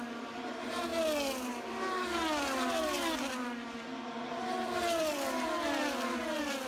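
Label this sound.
race car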